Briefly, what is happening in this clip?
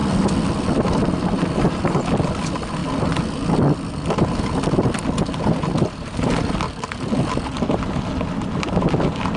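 Bicycle rattling and clattering over a bumpy dirt trail, picked up by an action camera mounted on the bike: a steady run of knocks with tyre noise underneath.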